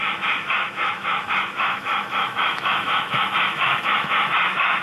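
Steam-locomotive chuffing, a steady rhythm of about six exhaust beats a second, running with the HO-scale Southern Pacific brass steam locomotive as it passes, with a faint steady hum underneath.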